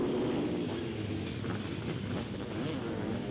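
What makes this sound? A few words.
motorcycle engines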